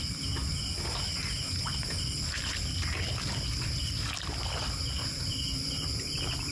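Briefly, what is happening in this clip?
Insect chorus of crickets, a steady high-pitched trilling drone with a pulsing call repeating underneath, joined by scattered light ticks and rustles.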